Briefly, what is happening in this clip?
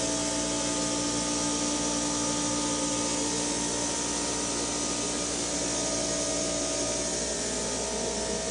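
Steady running noise with a few held tones from the air system of a small homemade Kinyon-style pneumatic forging hammer.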